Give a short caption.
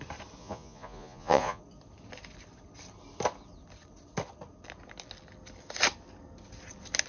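Paper tea bag wrappers being torn open and crinkled by hand while the bags are pulled out of their box: irregular short rips and rustles, a few of them louder.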